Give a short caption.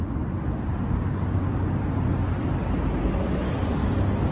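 Road traffic: cars and trucks passing on a busy street, a continuous rumble of engines and tyres that swells as heavier vehicles go by.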